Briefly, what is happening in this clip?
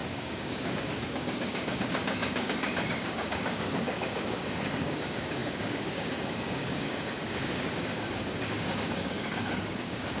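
BNSF double-stack intermodal freight train rolling past, its container well cars making a steady, even noise of steel wheels running over the rails.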